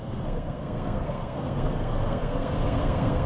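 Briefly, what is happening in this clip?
Wind buffeting the microphone, a heavy rumbling noise.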